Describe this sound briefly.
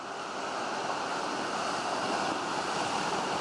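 Heavy downpour: a dense, steady hiss of pouring rain and running water, changing abruptly several times.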